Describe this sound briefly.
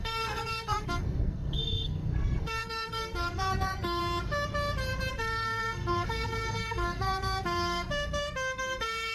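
Multi-note 'basuri' telolet horn on a tour bus, playing a tune note after note.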